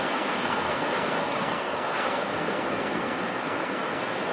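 Ocean surf breaking on the beach: a steady, loud rush of waves.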